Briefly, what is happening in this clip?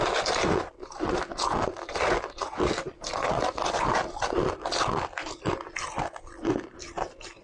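Shaved ice with coloured frozen chunks crunching between the teeth as it is chewed spoonful after spoonful: a dense, irregular run of crisp crunches with brief lulls.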